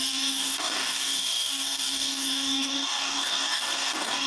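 Milwaukee brushless 7¼-inch circular saw running steadily as its blade cuts lengthwise through a cardboard shipping box, with a steady motor whine under the cutting hiss. The blade begins to spin down at the very end.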